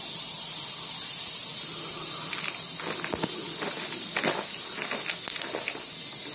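A steady high-pitched insect chorus throughout. From about halfway in, footsteps on dry leaf litter and cedar needles rustle in, with two sharp snaps.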